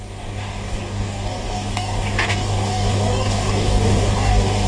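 Steady low electrical hum with hiss from the recording chain, slowly growing louder over the first couple of seconds and then holding, with a couple of faint clicks around the middle.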